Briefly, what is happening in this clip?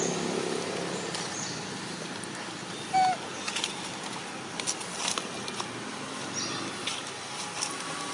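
Outdoor ambience: a steady low hum and background noise, with scattered light clicks and rustles and a few brief high chirps.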